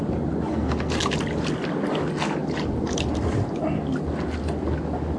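A boat's engine humming steadily in the background, with scattered light clicks and taps over it.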